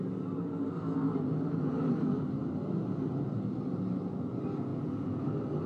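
Field of dirt-track race cars running laps on a dirt oval, their engines blending into a steady drone that swells a little about a second in.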